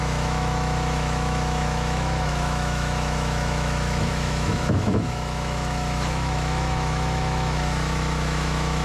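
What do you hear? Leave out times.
Small engine of a hydraulic log splitter running steadily.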